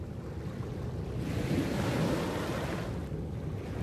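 Dam overflow water rushing and churning out of a concrete outlet into the river, with wind on the microphone; the noise swells for a couple of seconds in the middle.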